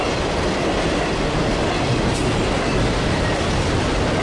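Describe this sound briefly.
Double-stack intermodal freight cars rolling past on a curve: a steady, loud rumble of steel wheels on rail, with a faint high wheel squeal from the curve.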